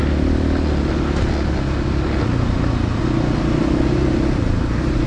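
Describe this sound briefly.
Dirt bike engine running as the bike is ridden over a rocky dirt track, its note rising and falling with the throttle.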